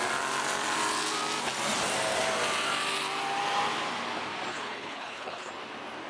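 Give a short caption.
A stream of racing saloon cars braking into a chicane and accelerating out of it, their engines falling and rising in pitch as they pass one after another.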